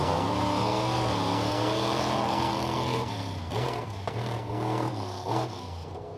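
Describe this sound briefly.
Modified pickup truck's engine revving hard and repeatedly, its pitch climbing and dropping back several times as the driver opens the throttle and lets off while racing over a rough dirt course.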